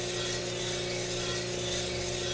fuji royal coffee roaster
...roasting 1kg coffee beans...entire process
강원도, 대한민국, 24 March 2021, ~09:00